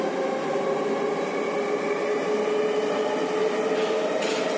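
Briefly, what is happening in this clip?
Metro train accelerating out of a station.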